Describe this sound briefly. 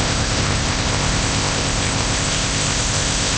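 Steady electrical hum and hiss from a faulty recording setup, with no speech.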